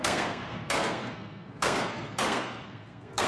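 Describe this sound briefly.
Six pistol shots fired one at a time at an uneven pace, each with a sharp crack and a short echo off the walls of an indoor range.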